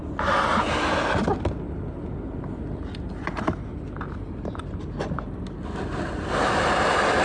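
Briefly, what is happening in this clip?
Cardboard toy boxes with clear plastic windows being handled and slid on a tabletop.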